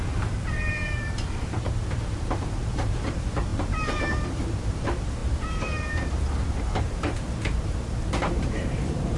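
Domestic cat meowing three times, each call under a second long and a few seconds apart.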